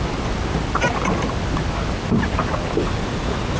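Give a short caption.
A fish being landed onto a boat deck.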